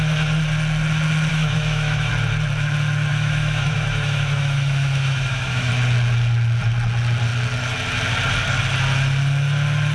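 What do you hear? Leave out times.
Kawasaki Versys 1000's inline-four engine running under way at a steady road speed. Its pitch sinks and climbs gently as the throttle is eased off and opened again a couple of times. A steady rush of noise runs underneath.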